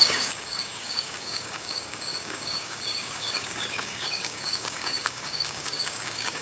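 Insects chirping: a steady high-pitched trill with a cricket chirping over it about two or three times a second, and a single sharp click near the end.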